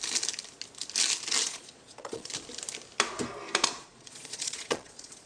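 A clear plastic bag crinkling as it is handled and opened to take out a camera battery and charger, with a few sharp clicks between about two and a half and four and a half seconds in.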